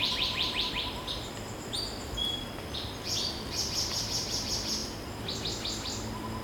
水上, 桃米里, Puli Township - in the woods
Birds singing, in the woods
Zoom H2n MS+ XY